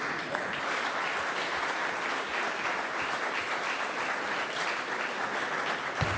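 Audience applauding steadily after a point in a table tennis match, with a dull thump near the end.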